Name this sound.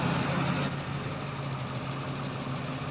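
truck engine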